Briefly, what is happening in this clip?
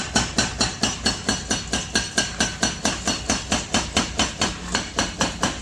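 Excavator-mounted hydraulic breaker hammering concrete.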